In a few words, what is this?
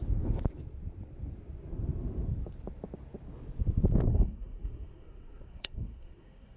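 wind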